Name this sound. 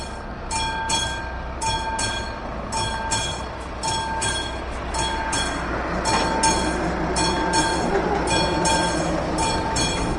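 crossing bell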